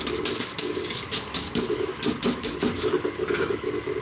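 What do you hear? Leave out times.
A flat brush dabbing and scrubbing oil paint onto the painting surface, in quick runs of scratchy taps with quieter stretches of paint being mixed on the palette.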